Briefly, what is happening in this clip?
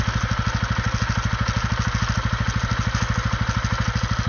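TVS Ronin 225's single-cylinder engine running steadily in fourth gear, with the drive chain making a lot of rattling 'kar kar' noise where it runs round the front sprocket. The owner has found that this chain noise starts only from third gear upward.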